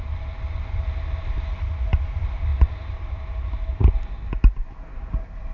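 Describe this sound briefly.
Airflow buffeting the camera's microphone in paragliding flight.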